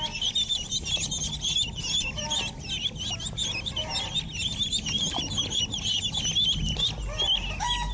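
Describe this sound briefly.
A flock of ducklings peeping continuously, a dense chorus of short, high calls.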